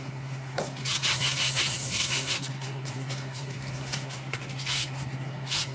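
Fine sandpaper rubbed back and forth by hand over the hub of a Bajaj Discover 125's starter clutch gear. It is sanding out the pitting where the starter clutch rollers run. The scraping strokes come in quick runs, with a quieter stretch in the middle.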